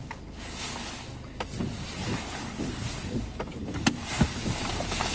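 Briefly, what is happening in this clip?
Small van's cabin: door and seat-belt clicks and knocks as the driver gets in and settles.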